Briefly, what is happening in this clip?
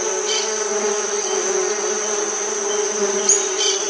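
A bee buzzing in a steady drone.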